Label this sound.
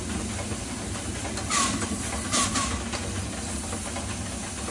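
steam locomotive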